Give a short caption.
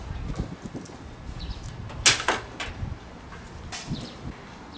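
Several short, sharp hisses of gas let out through manifold gauge hoses at an air-conditioner outdoor unit's service valves.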